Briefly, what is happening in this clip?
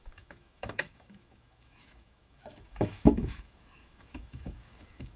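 Wooden poles knocking and rope rustling as a post is set against a log wall and lashed, in scattered irregular knocks.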